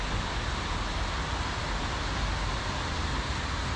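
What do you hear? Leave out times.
Steady road traffic noise from cars and lorries on a multi-lane boulevard: a continuous even hum and hiss of passing vehicles.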